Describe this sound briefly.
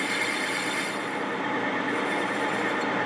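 Metal lathe running with a boring bar cutting inside a spinning part, enlarging the bore to take a press-fit sleeve: a steady machining noise with a ringing whine.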